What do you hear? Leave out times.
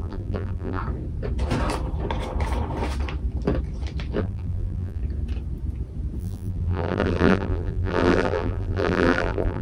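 A person chewing a mouthful of cornstarch powder and chunks.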